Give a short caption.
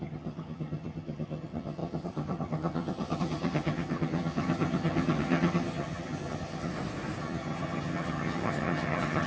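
Steam-hauled train on the West Somerset Railway.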